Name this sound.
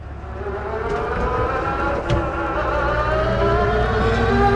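truck engine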